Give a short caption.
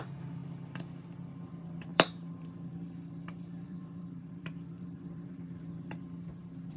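Plastic resin bottle, its cap and small plastic cups clicking and knocking on a tabletop while epoxy resin is poured out.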